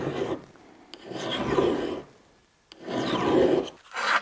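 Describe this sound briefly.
Knife blade scraping along a grooved steel honing rod in heavy-pressure edge-trailing strokes.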